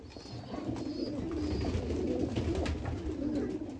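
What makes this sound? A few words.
pigeon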